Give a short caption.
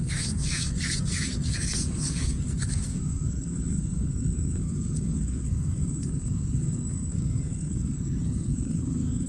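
A single hand clap.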